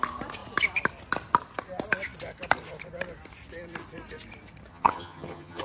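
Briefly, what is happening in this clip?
Pickleball rally: repeated sharp pops of paddles striking the plastic ball, irregularly spaced, with people talking in the background.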